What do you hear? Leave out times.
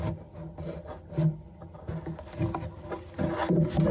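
Handling noise under a sink cabinet: scattered knocks and rubbing as a basin wrench and the phone are moved about against the cabinet.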